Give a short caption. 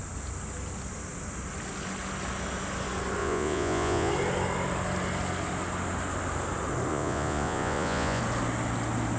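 Waterfront ambience.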